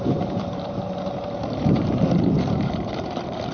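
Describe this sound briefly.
Radio-controlled model airplane taxiing on its nose propeller, with a faint gliding motor tone. A gusty wind rumble on the microphone runs under it.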